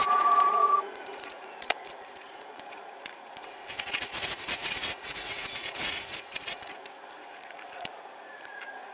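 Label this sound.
wood lathe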